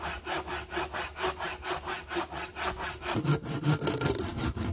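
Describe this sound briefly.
Hand saw cutting through a log with quick, even back-and-forth strokes.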